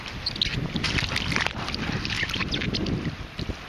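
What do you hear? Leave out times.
Water sloshing and churning as a sand scoop digs into the sandy bottom of shallow bay water and is worked back up, with wind buffeting the microphone.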